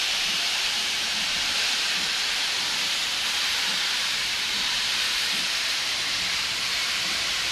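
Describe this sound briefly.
Steam locomotive hissing loudly and steadily with escaping steam as it slowly draws its coaches past.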